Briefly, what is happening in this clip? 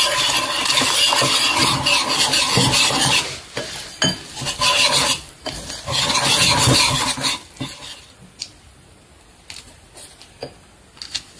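Wire whisk scraping and clinking against a glass bowl as flour and water are beaten into batter.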